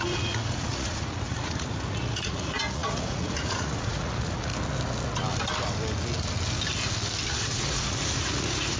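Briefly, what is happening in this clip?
Pieces of rice-flour cake (bột chiên) sizzling in hot oil in a frying pan.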